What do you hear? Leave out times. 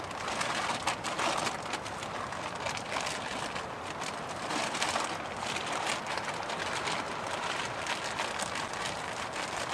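Zip-lock plastic bag crinkling and rustling as bannock dough is squeezed and kneaded inside it, in a dense run of small crackles.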